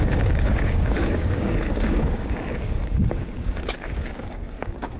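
Wind buffeting the camera microphone over mountain bike tyres rumbling on a dirt jump trail, with scattered sharp clicks and knocks from the bike; the rumble dies down toward the end.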